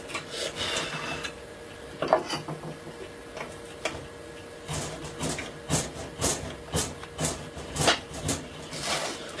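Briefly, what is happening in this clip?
A paring chisel scraping and cutting wood, paring the bottom of a notch flat to a scribed line.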